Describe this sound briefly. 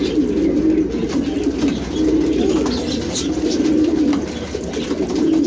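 Many domestic pigeons cooing at once, their low calls overlapping into a steady, unbroken chorus.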